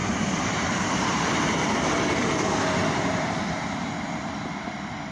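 ED78 electric multiple unit passing: a steady rushing of wheels on rails that swells to its loudest one and a half to two and a half seconds in, then slowly fades as the train moves away, with a faint steady whine in the second half.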